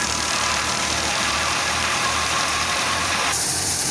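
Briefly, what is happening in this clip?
Tractor-powered wheat thresher running steadily while threshing: the tractor engine drives it through a shaft, with an even low pulse under the whir of the drum and belts.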